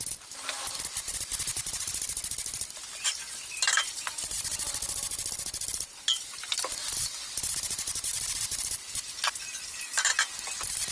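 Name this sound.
spray gun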